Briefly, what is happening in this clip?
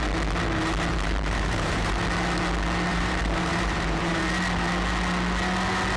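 Stock car's engine running hard under race throttle, heard from inside the cockpit.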